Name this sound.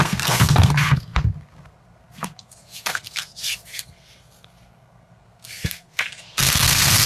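plastic bag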